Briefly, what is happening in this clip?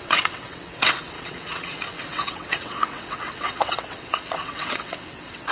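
A cleaver chopping through fish onto a wooden board.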